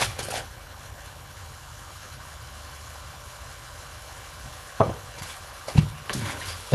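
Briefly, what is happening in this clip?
A wooden spoon scraping and turning rice in an aluminium pan a few times.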